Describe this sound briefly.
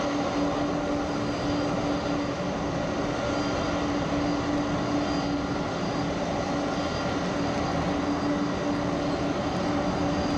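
Boeing 747-400 jet during pushback: a steady turbine whine over an even rushing noise, with a constant hum, holding the same pitch throughout.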